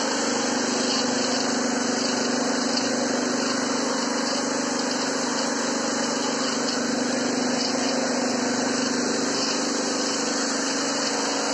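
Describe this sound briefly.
Mini rice mill with a 3 HP single-phase electric motor running steadily under load while milling rice. It makes a continuous mechanical hum with a steady pitched drone and a grinding hiss.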